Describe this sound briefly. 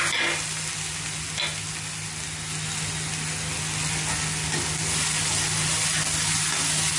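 Cluster beans and moong dal frying with a soft steady sizzle in a kadai while a spatula stirs and scrapes them. A few sharper scrapes and taps of the spatula on the pan stand out.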